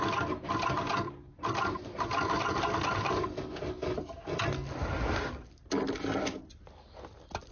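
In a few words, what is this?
sewing machine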